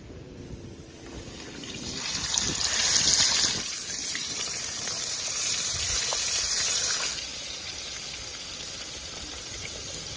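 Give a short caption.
Hot oil sizzling in a pan over a wood fire as floured fish pieces are laid in to fry.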